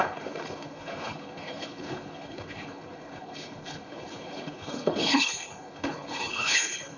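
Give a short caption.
Kitchen utensils handled against dishes: a few scattered knocks.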